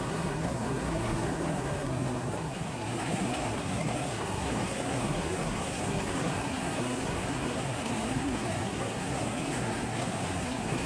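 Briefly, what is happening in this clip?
British Rail Class 50 diesel locomotive 50015, its English Electric 16CSVT V16 engine running loud and steady as the locomotive moves slowly along the platform.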